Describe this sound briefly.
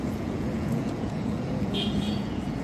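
A steady low engine hum.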